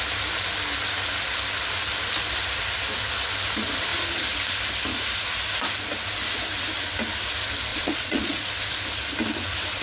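Chicken with green chilli and capsicum sizzling in a pan as it is stir-fried, a steady frying hiss with a few sharp clicks of the stirring utensil against the pan.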